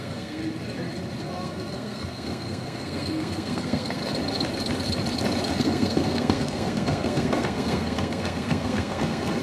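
Gauge 1 model steam locomotive and its train of carriages running along the track, the wheels rumbling and clicking over the rail joints. The sound grows louder about three seconds in as the train comes close, and is loudest around the middle as the carriages pass.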